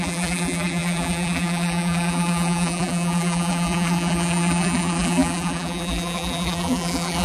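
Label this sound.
forage harvester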